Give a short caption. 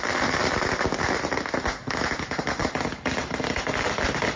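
A long string of firecrackers going off.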